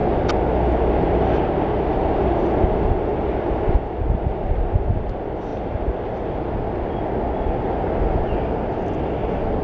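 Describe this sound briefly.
Road traffic: cars driving past with a steady rumble of engines and tyres.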